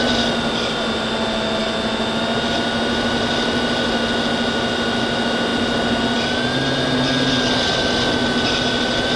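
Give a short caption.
An FPV model aircraft's motor and propeller heard from on board.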